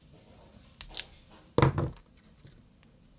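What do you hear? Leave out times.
Plastic shrink-wrap on an 18650 lithium-ion cell being snipped with small cutters and peeled back by hand: a few short snips and crackles.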